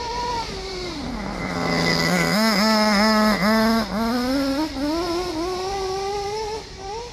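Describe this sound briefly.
Schumacher Havoc radio-controlled truck running across grass, its motor note rising and falling as the throttle is worked.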